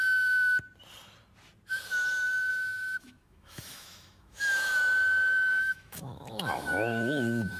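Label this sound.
tooth whistle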